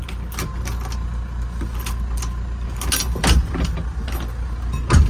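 Keys jangling and clicking in the lock of a metal-framed glass door as a key is tried and turned, with two louder knocks about three and four and a half seconds in, over a steady low rumble.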